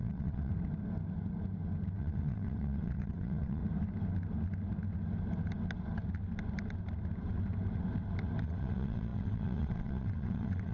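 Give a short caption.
Steady, loud rumbling noise of a road bike descending on asphalt, recorded from the bike itself: wind on the microphone mixed with tyre rumble, with a few sharp clicks scattered through it.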